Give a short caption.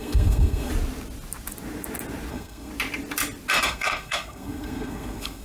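Small metal parts and screws handled by hand while fitting a cover over a lathe's DRO scale read head.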